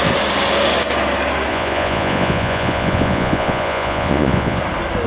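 Hi-rail maintenance pickup truck running along the rails as it approaches: a steady engine drone with a haze of running noise.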